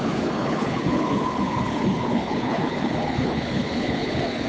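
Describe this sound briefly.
Electric train braking into a station, its motor whine falling steadily in pitch, over a continuous rumble of wheels on rails.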